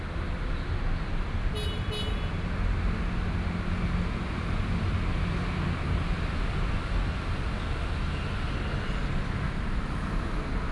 中山區聚葉里, Taipei City - Small park
Environmental sounds, Traffic Sound, Birds
3 April 2014, 11:41